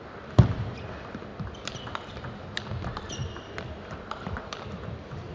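Table tennis rally: the celluloid ball clicking off rubber paddles and the table in quick, uneven succession, starting with a sharp knock about half a second in, with a few short high squeaks among the clicks.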